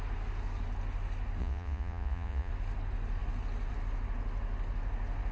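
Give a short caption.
Wind buffeting the microphone in a steady low rumble, over the steady drone of a large container ship passing close by and water washing against the concrete breakwater blocks.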